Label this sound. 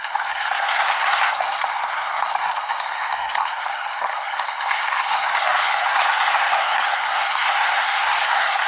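frying food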